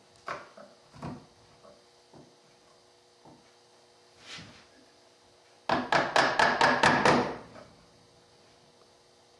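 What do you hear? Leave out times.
A mallet rapidly tapping a bench chisel into hardwood to chop out the waste of a half-blind dovetail socket.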